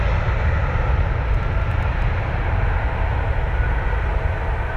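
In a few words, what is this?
jet airliner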